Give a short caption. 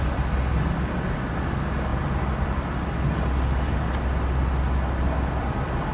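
Steady city road traffic: cars, vans and motorbikes passing on a busy street, with a deep, continuous rumble.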